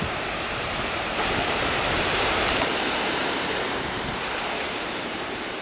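Wind buffeting the microphone: a steady rushing with low rumbling gusts, swelling for a couple of seconds near the middle.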